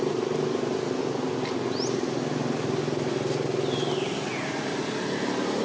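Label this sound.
vehicle engine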